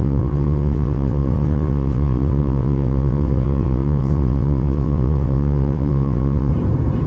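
Steady low rumble of a Boeing 737 MAX 9's CFM LEAP-1B turbofan engines running at climb power, heard inside the cabin beside the wing. A faint steady hum of engine tones sits over the rumble.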